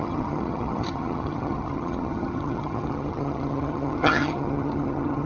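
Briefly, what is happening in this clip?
Steady road and tyre noise heard from inside a moving car.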